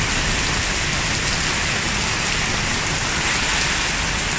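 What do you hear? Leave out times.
Heavy rain pouring onto pavement as a dense, steady hiss.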